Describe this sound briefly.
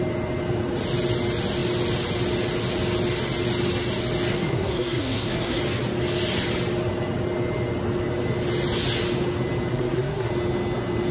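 Steady industrial machine hum with a constant drone, broken by bursts of hissing air.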